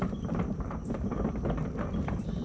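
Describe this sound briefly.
Bicycle ridden along a trail.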